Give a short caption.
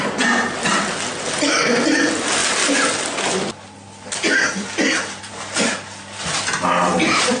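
A man coughing again and again in fits of several coughs, played as the cough of a patient with advanced tuberculosis.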